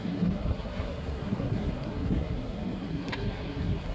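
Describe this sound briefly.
Wind buffeting an action camera's microphone: a low, steady rumble with irregular louder gusts.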